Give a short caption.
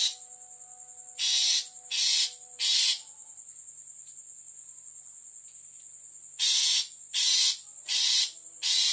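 Insects calling at dusk.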